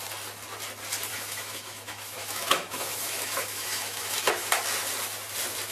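Inflated 260 latex twisting balloons rubbing and squeaking against each other and against the hands as they are squeezed and twisted, with a couple of sharper squeaks near the middle.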